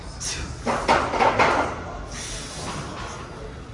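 Gym room sound: indistinct voices and a few knocks and clatter from equipment, loudest between about one and two seconds in.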